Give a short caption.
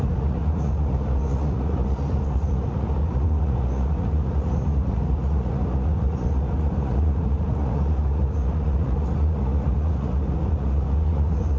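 Inside a Metro-Cammell MLR electric multiple unit on Hong Kong's East Rail Line running at speed: a steady, loud low rumble of wheels and running gear with a constant hum over it.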